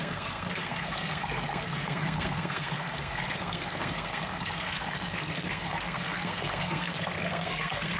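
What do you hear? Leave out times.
Water splashing and trickling steadily at a crowded koi pond, dense with small splashes, over a low steady hum.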